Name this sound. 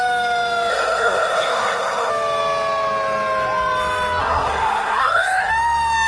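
siren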